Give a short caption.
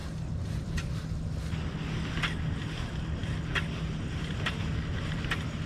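Kayak on calm water with a steady low rumble underneath.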